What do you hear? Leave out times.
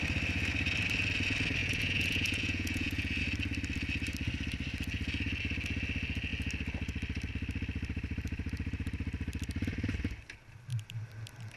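Yamaha Raptor 700 quad's single-cylinder four-stroke engine running under steady throttle.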